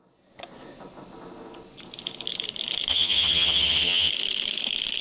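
Rapid, steady mechanical rattle of a small motorised mechanism. It starts faintly about half a second in and builds to a fast, even clatter of dense clicks about two seconds in.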